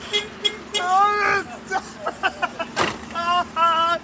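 Refuse collection lorry's engine running with a steady hum while the vehicle stands still, with a few clicks and short, high, pitched sounds over it.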